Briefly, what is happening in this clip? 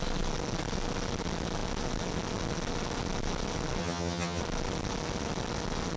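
Steady rushing hiss of airflow and electric ducted-fan noise picked up by the onboard camera of a Freewing F-5 RC jet in flight.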